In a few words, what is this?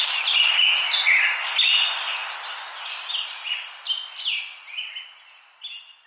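birds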